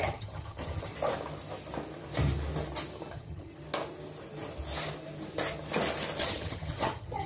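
A dog rummaging with its nose through a cardboard egg carton and crumpled paper on a fleece crate bed: irregular short rustles, crinkles and sniffs.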